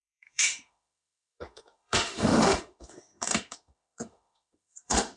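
A cardboard shipping box being cut and opened by hand. There are scattered short knocks and scrapes on the cardboard, with one longer scraping, tearing noise about two seconds in.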